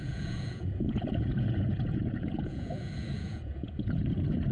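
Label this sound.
scuba breathing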